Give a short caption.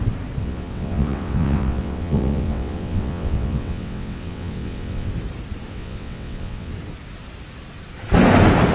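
Thunderstorm with rain falling: a low rumble of thunder dies away.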